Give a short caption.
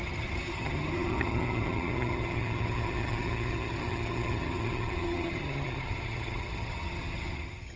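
Yamaha 25 hp outboard motor running with the boat under way, a steady drone over a low rumble.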